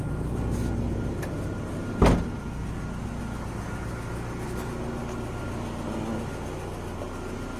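Honda H22 four-cylinder engine idling steadily in neutral. One loud thump just under two seconds in.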